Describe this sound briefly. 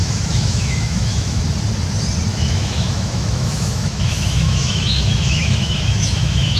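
Wild birds chirping and calling, short high chirps scattered throughout, over a steady low rumble.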